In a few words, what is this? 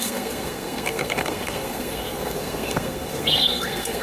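bird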